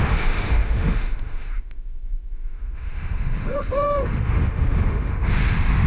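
Rushing wind buffeting a handheld action camera's microphone during a bungee jump's fall and rebound. The rush eases for about a second near the middle, and the jumper gives two short whooping cries a little after.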